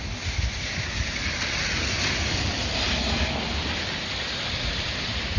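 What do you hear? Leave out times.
Swollen, flooding river rushing past in the rain, with gusts of wind buffeting the microphone.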